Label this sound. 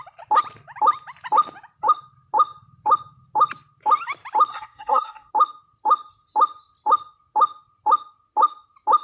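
waterhen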